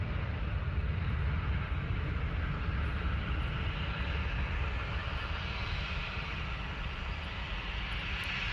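A SunExpress Boeing 737's jet engines on the runway, a steady loud noise that fades slowly as the aircraft moves away.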